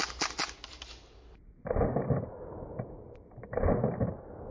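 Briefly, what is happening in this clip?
Tokyo Marui Glock 19 gas blowback airsoft pistol firing single shots, the slide clacking back with each one.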